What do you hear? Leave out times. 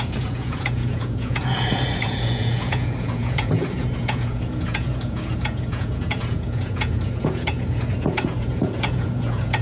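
Howard Miller Lewis triple-chime wall clock ticking steadily as its pendulum swings, over a steady low hum.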